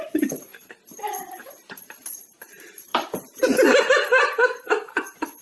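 A person laughing, with a quick run of repeated ha-ha sounds about three and a half seconds in, and softer short bits of voice before it.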